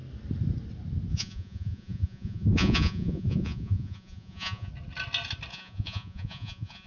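Five-wheeled hand-truck scooter prototype rolling over asphalt on small hard wheels, with a low rumble and a rattling metal frame. A loud sharp clack comes about two and a half seconds in, followed later by a quick run of metallic clicks and rattles.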